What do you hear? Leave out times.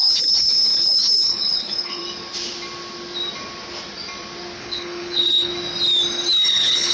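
Sounder commuter train pulling into a station platform and slowing to a stop, with a loud, high, steady metal squeal from its wheels and brakes.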